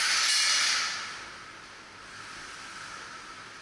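A loud, steady hiss that fades away about one and a half seconds in, leaving a quieter background hiss.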